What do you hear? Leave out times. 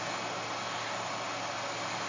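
A steady, even hiss that does not change, with no distinct events.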